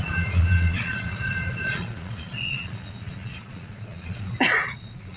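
Double-stack intermodal freight cars rolling past, with steel wheels squealing in a few steady high tones over a low rumble that fades after about two seconds as the end of the train goes by. A brief squeal chirp follows, then a short, sharp burst of noise, the loudest sound, near the end.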